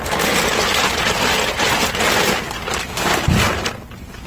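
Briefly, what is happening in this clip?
Plastic bag crinkling and rustling close up as manure mixed with soil is shaken out of it into a planting hole.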